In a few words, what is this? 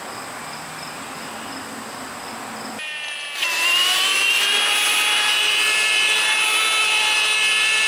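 rotary polisher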